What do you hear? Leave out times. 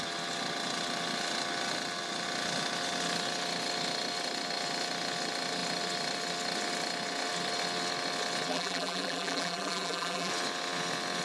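Small motorised-bicycle engine running while the bike is ridden.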